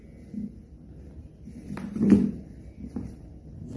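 A kitten batting a weighted wobble toy ball, the toy knocking and tipping on a hard floor: a few separate knocks, the loudest a little over two seconds in.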